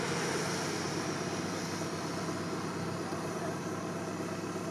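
Off-road SUV's engine running steadily at moderate revs, with no sudden changes.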